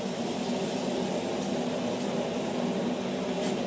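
Forge running steadily: an even rushing noise over a low hum.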